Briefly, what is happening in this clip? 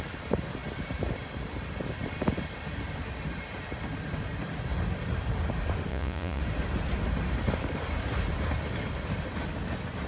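Union Pacific freight train cars rolling past.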